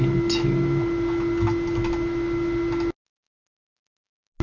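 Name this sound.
electrical hum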